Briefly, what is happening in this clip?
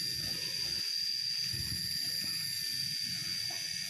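A large colony of giant honeybees (Apis dorsata) buzzing as they are smoked on the tree trunk.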